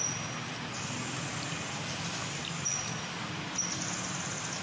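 Outdoor ambience of insects trilling in high, pulsing stretches that start and stop, with a few short high chirps and faint clicks.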